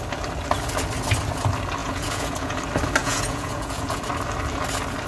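Pan of sliced onions, bell peppers and carrots cooking in a vinegar mixture on the stove: a steady bubbling hiss, with a few light clicks scattered through it.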